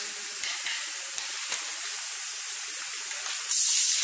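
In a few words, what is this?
pneumatic valve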